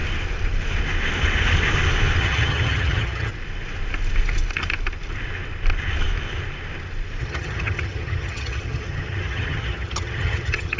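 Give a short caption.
Mountain bike descending a dry, rocky dirt trail: tyres rolling over dirt and loose stones and the bike rattling over rocks, with many short sharp knocks, over steady wind rush on the microphone.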